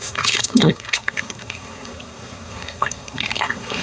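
Water splashing and sloshing in an ice-fishing hole as a hooked brook trout thrashes at the surface, in irregular bursts about a quarter second to a second in and again near the end.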